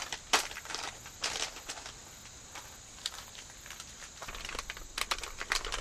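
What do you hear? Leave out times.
Outdoor ambience of insects chirring steadily, with irregular crunching and rustling noises, like movement on dry ground or gear being handled.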